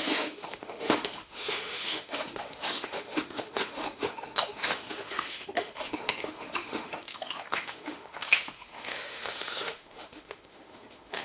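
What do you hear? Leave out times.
Crisp battered fried chicken being bitten and chewed, crunching and smacking.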